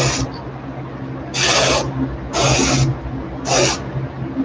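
Airbrush spraying in four short hissing bursts of about half a second each, misting a coat of brown paint onto a fishing lure, over a steady low hum.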